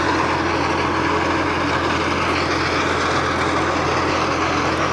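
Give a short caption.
Tractor engines and a forage harvester running steadily while chopping corn for silage.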